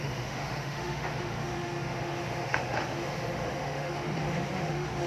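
Heavy construction machine's engine running steadily, a low drone with a few held engine tones, with two short knocks a little past halfway through.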